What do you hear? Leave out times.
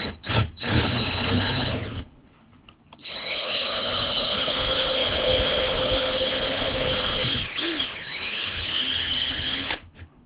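Cordless DeWalt drill boring a hole into a walnut slab: a few quick trigger blips and a short run.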